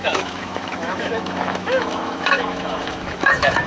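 Voices of players calling out and talking on a baseball field, with a few short, sharp knocks in the second half.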